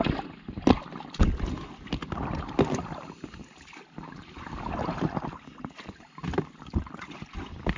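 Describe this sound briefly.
Kayak paddling: a double-bladed paddle dipping and pulling through lake water in repeated strokes, with sharp drips and splashes falling close by between the strokes.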